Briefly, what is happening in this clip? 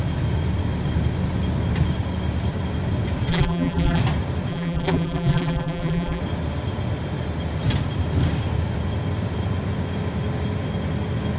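Scania K340EB coach heard from inside the cabin while moving: a steady low engine and road rumble, with a few short rattles at intervals.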